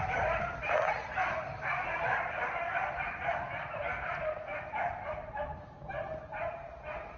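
A pack of beagles baying together, many overlapping voices, in full cry as they run a rabbit; the cries thin out and fade over the last couple of seconds.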